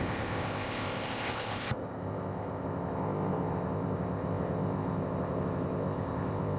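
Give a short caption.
Caterpillar six-cylinder turbo diesel engine of a 1993 Rexworks Maxigrind 425G horizontal grinder, running steadily at a constant speed.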